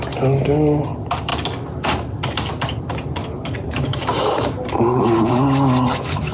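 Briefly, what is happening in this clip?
Typing on a computer keyboard, in quick irregular clicks, as a sale is rung up at a service counter.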